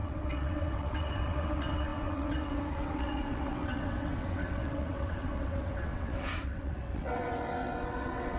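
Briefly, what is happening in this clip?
A freight train passing close by. Its locomotive horn sounds a long blast of several notes at once.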